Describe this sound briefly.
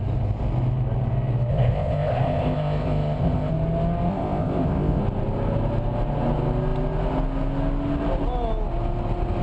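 BMW Z4 M Coupe's S54 inline-six heard from inside the cabin under hard acceleration, its pitch climbing in long rising sweeps and falling back at each upshift, over heavy wind and road noise.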